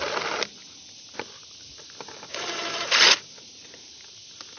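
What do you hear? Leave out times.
DeWalt cordless drill-driver with a socket extension spinning off the carburetor mounting nuts.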